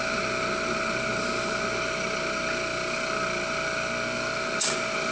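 Large wooden spinning top of about 4.5 pounds spinning steadily on its point in a wooden dish: a steady, even hum, with one short click about five seconds in.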